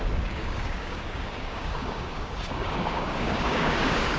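Bow wave rushing and hissing along the aluminium hull of a sailing yacht under way, with wind rumbling on the microphone. The rush of water grows louder about three seconds in.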